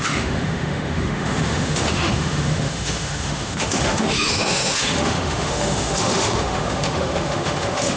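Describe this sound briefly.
Doosan VC400 vertical machining center running under power.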